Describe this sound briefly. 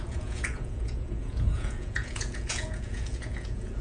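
A plastic M&M's candy wrapper being worked open by hand, crinkling and crackling in a run of irregular sharp crackles.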